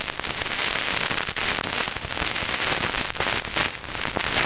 VINYL NOISES 3
vinyl record noise
quasi